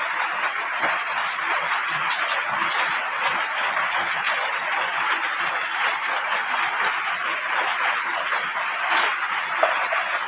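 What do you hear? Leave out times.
Steady rain, an even hiss that holds without a break, with faint scattered ticks.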